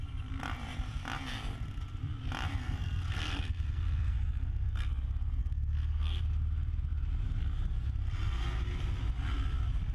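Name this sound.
motorcycle engine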